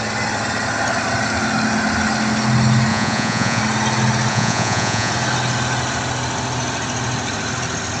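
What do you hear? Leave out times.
Six-cylinder Perkins diesel engine of an Ursus C-385 tractor running steadily under load while pulling a plough.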